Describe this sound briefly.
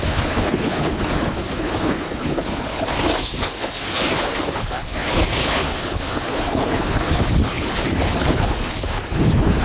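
Wind rushing over an action camera's microphone during a fast snowboard descent, mixed with the board's edge scraping and chattering over mogul snow.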